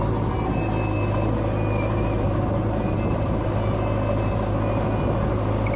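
Diesel engine of a JCB backhoe loader running steadily while it works its backhoe arm to load soil, a constant low drone.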